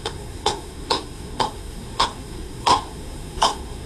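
One person applauding alone with slow, single hand claps, about seven of them, spaced roughly half a second to three-quarters of a second apart.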